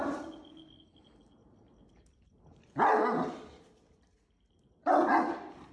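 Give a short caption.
Dogs barking at each other across a mesh gate.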